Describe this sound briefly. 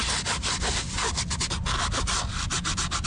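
Rapid back-and-forth scrubbing on a stained sneaker upper during cleaning.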